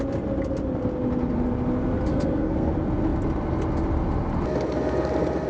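Snow groomer (snowcat) engine running steadily under load, heard inside the cab: a dense low rumble with a droning whine that wavers slightly in pitch, its lower tone dropping away about three-quarters of the way through.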